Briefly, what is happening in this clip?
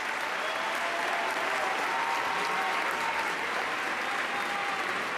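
A large crowd applauding, with a few voices calling out over the clapping.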